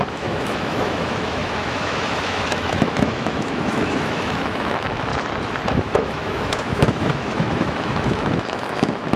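Aerial firework shells bursting: an irregular string of sharp bangs over a steady rushing noise, the loudest bang about six and a half seconds in.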